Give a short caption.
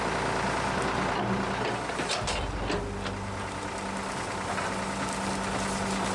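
Ford 555 backhoe's engine running under hydraulic load, its note rising and falling as the boom, bucket and thumb work. Sharp cracks and snaps of brush and branches are caught in the bucket and thumb, a few at a time.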